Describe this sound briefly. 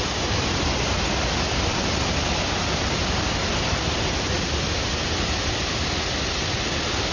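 Waterfall rushing: a steady, unbroken noise of falling water with a deep rumble underneath.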